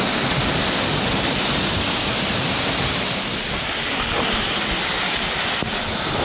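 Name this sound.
waterfall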